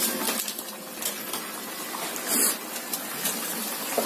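Chicken simmering in broth in a wok on a gas stove, a steady low hiss, with short crinkles and taps as a seasoning sachet is shaken over the pot; one louder rustle about two and a half seconds in.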